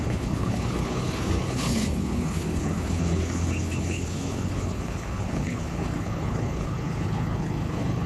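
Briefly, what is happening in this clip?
An engine running, its pitch rising and falling as the throttle opens and closes, over a steady low drone.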